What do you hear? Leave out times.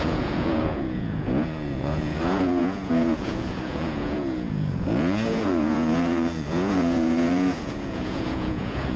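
Kawasaki motocross bike engine revving hard through a lap, its pitch climbing and dropping over and over as the rider works the throttle and gears, with brief cut-offs where the throttle is chopped. Heard from the rider's helmet.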